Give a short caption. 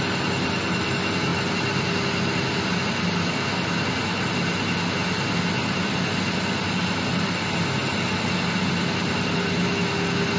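Smoke evacuator drawing air through a nozzle held at the skin during CO2 laser ablation: a steady rushing noise with a low hum under it.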